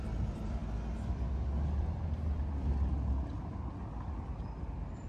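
Busy city-street traffic: a city bus and cars running close by, with a steady deep rumble that eases about three seconds in.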